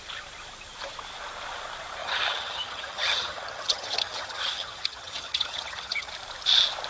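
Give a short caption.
Lioness lapping water at a waterhole: faint wet splashing laps in irregular bursts.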